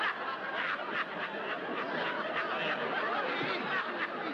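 Studio audience laughing, with no break.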